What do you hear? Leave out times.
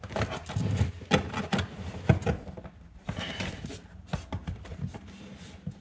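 Hard plastic interior trim panel of a C7 Corvette being pried and tugged loose by hand against its retaining clips, giving irregular knocks and thunks with plastic rustling between.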